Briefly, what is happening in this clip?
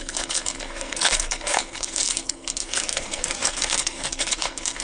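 Foil trading-card pack wrapper being torn open and crinkled.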